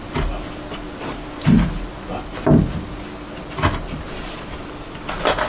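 Loose wooden boards knocking and scraping against each other and the plank floor as they are shifted into place on a board-and-batten cabinet door. There are a few separate wooden knocks, the two loudest about one and a half and two and a half seconds in.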